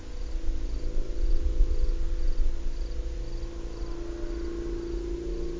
wengen, silence and bell at night
in the night, a little wind, a distant cricket, a church bell, silence
soundmap d - social ambiences and topographic field recordings